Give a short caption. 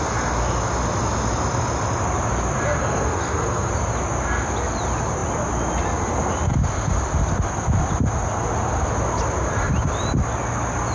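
A steady high-pitched insect drone over a constant hiss.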